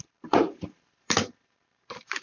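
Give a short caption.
A trading-card pack wrapper torn open and crinkled by hand.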